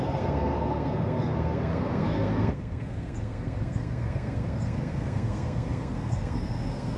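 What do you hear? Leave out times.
Diesel engines of large intercity coaches running as the coaches drive past one after another through a bend.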